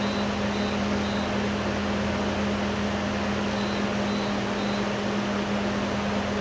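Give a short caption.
Steady hum of running surgical equipment: an even, unbroken motor-like drone with a strong low tone.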